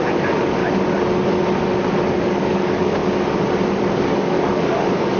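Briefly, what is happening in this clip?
Passenger ferry under way, heard inside its seating cabin: a steady drone of engines and ventilation, a constant hum with two fixed tones under an even rushing noise that never changes.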